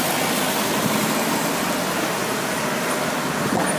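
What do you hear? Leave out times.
Cars and a van driving slowly past on a dirt road, their engines running steadily.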